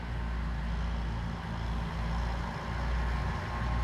Tractor mowing the fields
A tractor is passing by the microphone multiple times mowing a big field.
Recorded in a farmhouse in Gasel, Switzerland.
countryside, pasture, rural, grazing, agriculture, soundscape, ambient, field, ambiance, ambience, tractor, estate, farmland, recording, atmosphere, farming-land, farming, meadow-land, meadow, landscape, country, agricultural, fieldrecording, meadowland, land, field-recording